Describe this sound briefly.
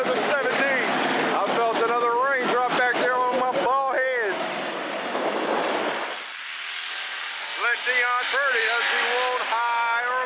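IMCA Hobby Stock race cars running laps on a dirt oval, their engines revving up and falling off in repeated swells as they go through the turns and pass. The sound is loud throughout.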